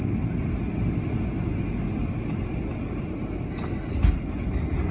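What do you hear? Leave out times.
Cabin noise of a Boeing 737 landing.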